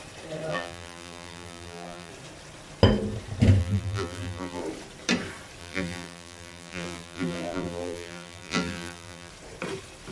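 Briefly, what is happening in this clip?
Wooden spatula stirring and scraping through pork and green beans in a thick coconut-milk sauce in a nonstick wok, over a steady sizzle as the sauce cooks down.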